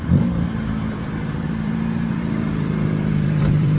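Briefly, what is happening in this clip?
Car engines revving and driving past close by, their pitch repeatedly rising and falling. There are two sharp bangs.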